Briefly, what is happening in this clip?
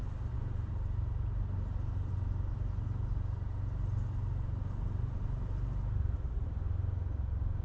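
Motorcycle engine running steadily at low speed while riding, a constant low drone heard from the rider's seat.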